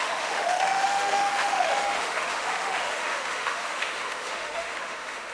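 Congregation applauding in a hall, loudest at first and gradually tapering off, with a single voice calling out over the clapping about half a second in.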